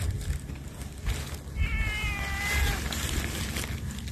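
A long-haired cat meows once, a single call about a second long beginning about one and a half seconds in. A short crackle follows near the end.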